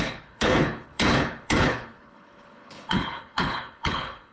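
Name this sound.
hammer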